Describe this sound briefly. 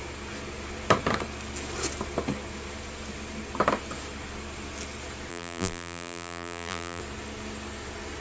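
Cardboard tablet box and its tissue-paper wrapping being handled as the lid comes off: scattered light taps, scrapes and rustles over a steady low hum.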